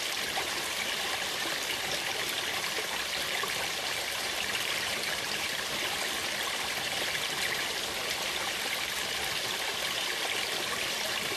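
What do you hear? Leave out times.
A shallow forest stream running steadily over rocks, an even, unbroken sound of flowing and trickling water.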